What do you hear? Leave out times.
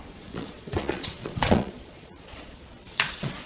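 Knife cutting and scraping at a raw whole chicken on a wooden cutting board, with irregular scrapes, knocks and rubbing as the carcass is turned and trimmed.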